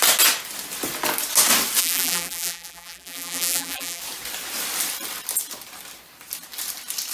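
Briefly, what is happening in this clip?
Unpacking a flat-pack table: the cardboard box is cut and torn open and clear plastic wrap is pulled off and crinkled, with irregular rips, scrapes and rustling broken by a few sharp clicks.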